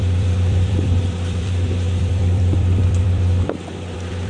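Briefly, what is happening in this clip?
Wind buffeting the microphone.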